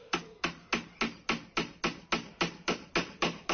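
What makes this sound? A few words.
hammer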